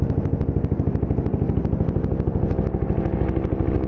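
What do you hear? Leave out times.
Firefighting helicopter with a slung water bucket flying overhead: a fast, steady rotor beat with engine whine.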